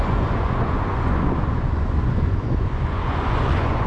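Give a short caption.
Steady road rumble and wind noise on the microphone of a vehicle driving along city streets, with traffic passing.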